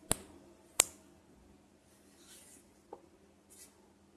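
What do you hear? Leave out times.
Small neodymium magnet balls clicking as they snap together one by one.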